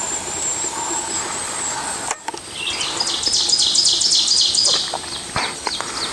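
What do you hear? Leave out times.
A small songbird's rapid trill.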